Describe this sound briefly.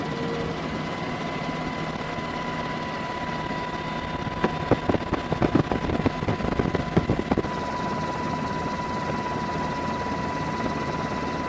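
Helicopter noise heard from aboard the aircraft: a steady high whine over continuous rotor and engine rush, with a few louder buffeting stretches.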